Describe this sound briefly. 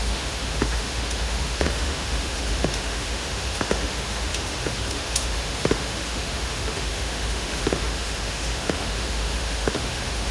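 Heavy rain falling steadily, a dense even hiss with frequent close drops ticking on a hard surface at irregular intervals, over a steady low rumble.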